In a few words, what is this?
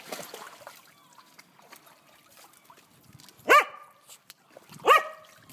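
dog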